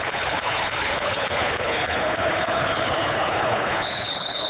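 Basketball being dribbled on a hardwood gym floor during play, with sneakers squeaking and the sound echoing around the hall. A steady high-pitched tone sets in near the end.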